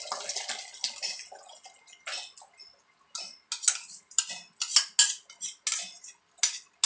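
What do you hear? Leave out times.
Utensil and cookware clatter while tomato sauce goes into a non-stick wok.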